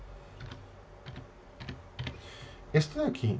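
Computer keyboard being typed on, scattered keystrokes entering numbers. Near the end a man's voice comes in, louder than the typing.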